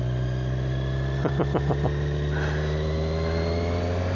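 Motorcycle engine running steadily under light throttle, its pitch rising slowly as the bike gently gains speed, with some wind noise. About one and a half seconds in, four quick sharp sounds come in a row.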